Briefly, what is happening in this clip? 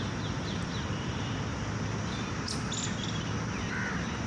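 Outdoor ambience: a steady low background noise with scattered short bird calls, some coming in quick runs of several calls.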